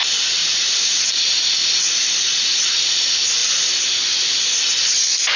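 Butane soldering iron's hot-air tip hissing steadily as it shrinks heat-shrink tubing over a wire splice; the hiss stops shortly before the end.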